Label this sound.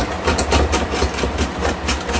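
circuit board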